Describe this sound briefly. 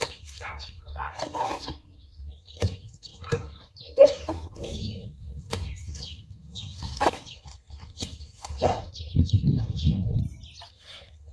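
Clicks and knocks of adobe mud bricks being handled and set on a stone wall, with small birds chirping over and over throughout.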